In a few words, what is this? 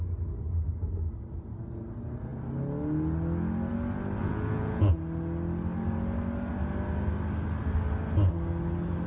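car engine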